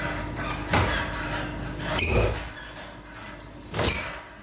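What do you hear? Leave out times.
Small wire birdcage rattling and clanking as it is handled, with a few louder knocks and rattles.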